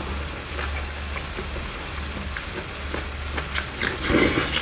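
Mouth noises of eating skewered baby cuttlefish: faint wet chewing with small clicks, then a louder bite about four seconds in.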